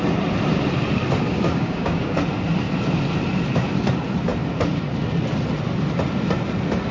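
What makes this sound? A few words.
train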